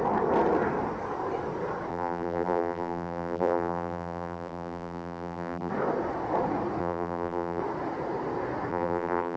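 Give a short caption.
Four-engine Boeing 747 Shuttle Carrier Aircraft, carrying Space Shuttle Endeavour on its back, flying overhead: a steady jet rumble with slow swells in loudness.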